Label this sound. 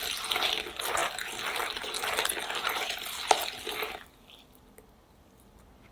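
whisk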